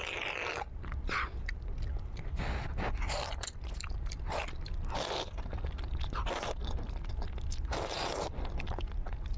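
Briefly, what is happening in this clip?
Soup being sucked out of a soup dumpling through a drinking straw, close to the microphone: many short slurps.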